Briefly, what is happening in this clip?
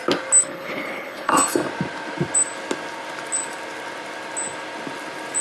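Kitchen utensils knocking and scraping in a metal saucepan and a stainless steel bowl as choux pastry dough is beaten, with several sharp clanks over a steady hum.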